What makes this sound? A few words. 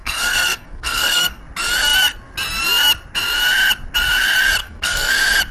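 peregrine falcon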